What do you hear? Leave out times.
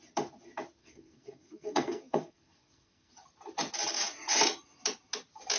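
A light switch being screwed into a plastic electrical box with a hand screwdriver.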